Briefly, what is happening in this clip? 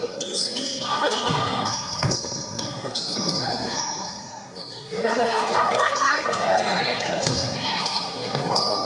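Basketball bouncing on a hardwood court during live play, with players' and coaches' voices calling out almost without pause, echoing in a large hall.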